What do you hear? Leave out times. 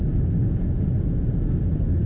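Boeing 777-200 jet engines at takeoff thrust, heard from inside the cabin beside the wing, with the rumble of the takeoff roll: a loud, steady, deep noise that holds through the climb-out.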